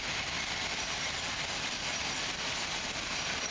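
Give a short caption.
Freight train of cement hopper wagons rolling past close by: steady noise of wheels on rail.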